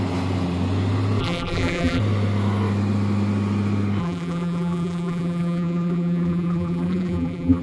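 Heavy diesel engine of an earthmoving machine running loud and steady at constant revs, its sound dropping away about seven and a half seconds in.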